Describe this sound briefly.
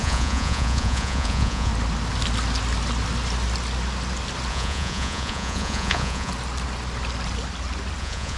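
River water lapping and trickling around a bamboo raft.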